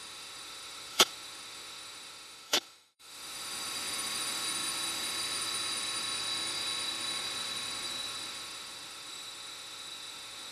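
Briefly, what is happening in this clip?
Steady in-flight drone of a Piper Cherokee 140's engine and cabin, heard through the headset intercom feed.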